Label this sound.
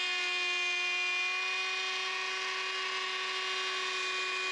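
router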